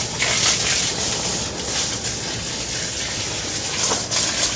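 Water spraying from a garden hose onto plants and soil: a steady hiss, with a brief louder swish about a third of a second in and another about four seconds in.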